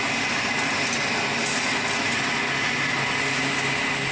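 Steady hum and noise of running machinery, with a faint high whine that fades out over the first two seconds and a few faint clicks.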